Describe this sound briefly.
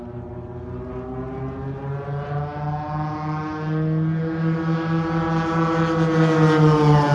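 Twin DLE-35RA single-cylinder two-stroke gasoline engines of a large radio-controlled F7F Tigercat model plane running in flight as it passes overhead.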